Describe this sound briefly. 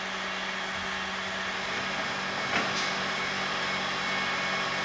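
Multi-spindle drilling machine with hydraulic slides running with a steady mechanical hum, broken by a few short knocks.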